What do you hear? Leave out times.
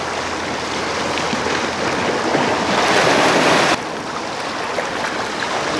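Sea waves washing over a rocky shore.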